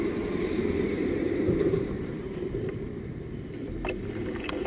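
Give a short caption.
Small two-stroke 50cc scooter engine with an Airsal T6 cylinder kit and Giannelli expansion exhaust, running steadily under way, with a few short clicks.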